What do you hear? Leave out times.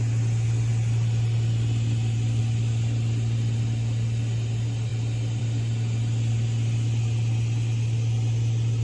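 Steady drone of a twin-engine Beechcraft's piston engines and propellers at cruise power, heard inside the cockpit, with a strong, unchanging low hum over a constant rush of noise.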